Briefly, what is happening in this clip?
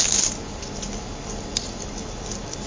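Hands handling a pair of earbuds and their packaging.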